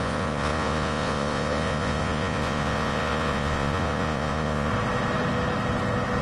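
Crane truck's engine idling steadily: an even low hum with a faint constant tone above it.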